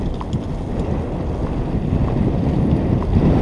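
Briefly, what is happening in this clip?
Wind rushing over the microphone and the rumble of a mountain bike rolling fast down a dirt trail, with a few light clicks and rattles from the bike.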